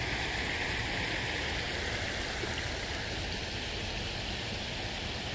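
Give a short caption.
Water splashing down a small rock cascade into a garden pond.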